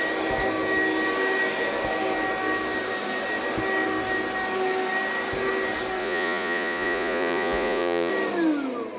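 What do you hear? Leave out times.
Oreck XL two-speed upright vacuum cleaner running with a steady motor hum; its pitch dips slightly.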